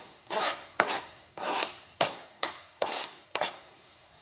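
Chopped onion scraped off a plastic chopping board into a pan of oil: a series of short rasping scrapes, about two or three a second, that stop a little before four seconds in.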